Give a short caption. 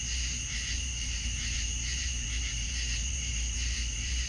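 Crickets chirping in a steady night chorus: a high, rapidly pulsing trill on two pitches.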